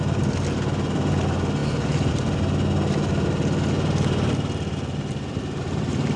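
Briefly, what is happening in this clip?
Small 1,500-watt generator engine running steadily, powering the boat's fishing lights.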